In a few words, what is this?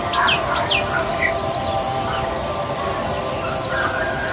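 bird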